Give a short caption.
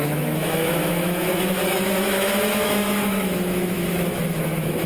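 Onboard sound of a stadium stock race car's engine at racing speed.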